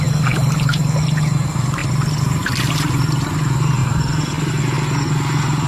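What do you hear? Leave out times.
Hands splashing and squelching in shallow muddy water while groping for fish.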